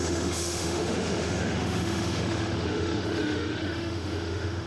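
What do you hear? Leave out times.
Metro-North push-pull train, cab car leading with GE P32AC-DM locomotive 225 pushing at the rear, sounding its horn for the grade crossing.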